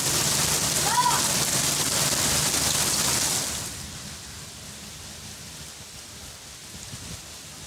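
Rain falling steadily on a street and rooftops, loud for the first few seconds, then suddenly much quieter about halfway through. A short call sounds about a second in.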